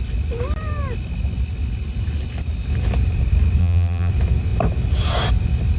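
A domestic cat gives one short meow about half a second in, rising and then falling in pitch. A few faint clicks and a brief rustle follow near the end, over a steady low rumble.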